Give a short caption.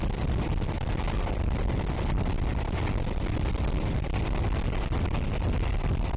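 Steady, loud wind rush on a microphone mounted outside a passenger train coach running at speed, mixed with the rumble of the train's wheels on the track.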